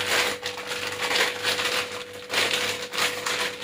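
Crinkling of a plastic Indomie instant-noodle packet being handled and opened, in a string of short rustles.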